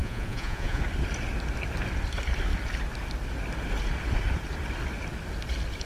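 Steady wind buffeting a deck-mounted action camera's microphone, with sea water sloshing and splashing around a sea kayak's hull.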